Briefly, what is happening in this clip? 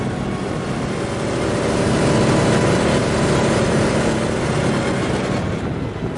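Go-kart engine running at speed with heavy wind rush on the onboard microphone.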